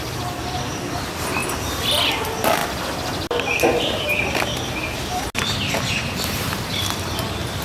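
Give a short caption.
Outdoor background with birds chirping now and then, and a few short knocks or rustles.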